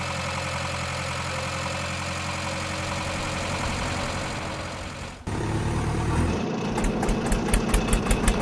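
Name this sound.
vehicle engine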